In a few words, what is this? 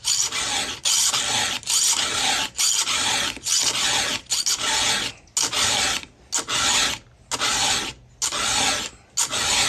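chainsaw file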